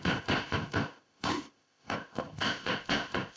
Soundscapes > Indoors
Echter Koch schneidet Champignons in feine Scheiben. A real chef cuts mushrooms into thin slices.
cuts, kitchen, slices, cuisine, mushrooms